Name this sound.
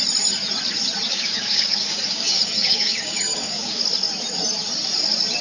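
insects and birds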